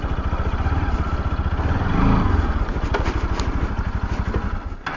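Bajaj Pulsar RS200's single-cylinder engine running at low revs as the bike rolls slowly in to park.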